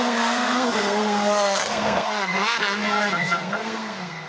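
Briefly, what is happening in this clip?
Rally cars, among them a Toyota Yaris WRC, passing one after another through tight bends. Their engines rev up and drop back again and again through gear changes and lifts, with abrupt cuts between passes.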